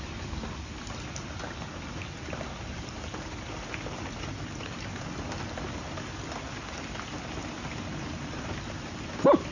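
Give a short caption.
Steady rain falling, with scattered drips.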